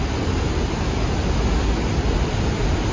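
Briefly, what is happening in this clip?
Pailón del Diablo waterfall: a steady, even rush of falling water.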